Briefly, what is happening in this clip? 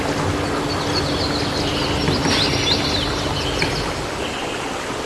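Steady rushing noise like running water, with bird-like chirps coming and going in groups.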